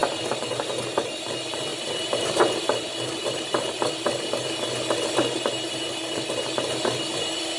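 Electric hand mixer running at medium speed, its beaters whisking egg, sugar and salt in a ceramic bowl until the mix turns foamy and pale: a steady motor whine with irregular clicking throughout.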